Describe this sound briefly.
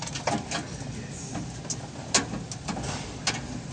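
Irregular short clicks and light knocks over a low steady background.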